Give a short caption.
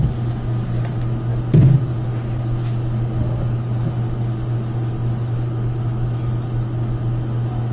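A few knocks and clicks from a laptop and its packaging being handled.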